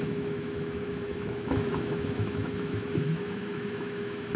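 Apple cider vinegar poured onto baking soda in a bathroom sink, the mixture fizzing as a faint steady hiss over a low hum. A sharp knock about four and a half seconds in is the loudest sound.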